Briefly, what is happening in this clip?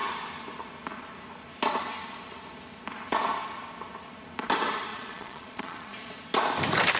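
Tennis rally.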